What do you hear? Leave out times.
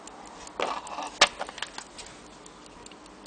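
Small brass clockwork movement, a Gluck Engineering 24-hour unit, running with rapid, even ticking. Several louder bursts of handling clatter break in as it is turned over in the hand.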